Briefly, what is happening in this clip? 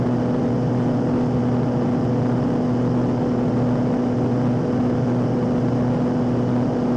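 Single-engine light aircraft's piston engine and propeller droning steadily inside the cockpit, a loud, even hum with a strong low tone that does not change.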